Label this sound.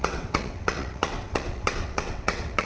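meat cleaver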